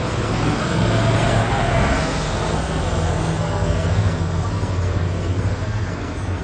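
Road traffic on a city avenue: a motorcycle passes below, its sound swelling about one and a half seconds in, over a steady low engine hum.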